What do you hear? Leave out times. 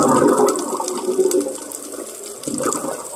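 Scuba diver breathing through a regulator underwater.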